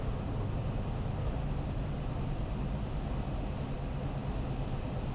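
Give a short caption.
Steady low rumble of a heavy truck's engine and road noise heard from inside the cab, unchanging while it moves slowly in traffic.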